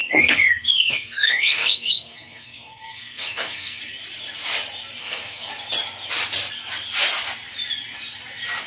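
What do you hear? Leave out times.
Steady high-pitched drone of night insects.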